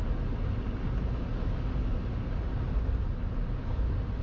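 Steady driving noise inside a moving pickup truck's cab: a low, even rumble of engine and road with tyre hiss above it.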